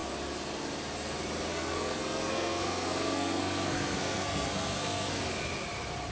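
Subaru Legacy Touring Wagon 2.0GT's turbocharged 2.0-litre flat-four (boxer) engine, heard at its twin tailpipes, revved slowly once: the exhaust note climbs in pitch and loudness over a couple of seconds, then falls back toward idle near the end.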